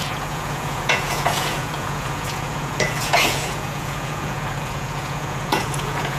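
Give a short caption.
Vegetables sizzling in a large metal pot as they are stirred with a wooden spatula, the spatula knocking against the pot several times.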